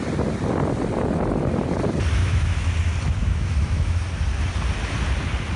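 Wind blowing across the microphone over small waves washing and breaking in the shallows. A little over one and a half seconds in, the wind noise grows stronger, with a deep rumble and a brighter rushing hiss.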